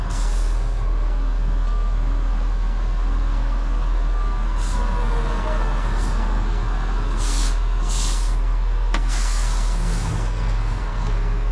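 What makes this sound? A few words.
mixer truck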